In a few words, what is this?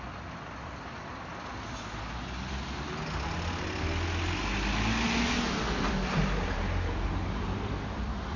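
traffic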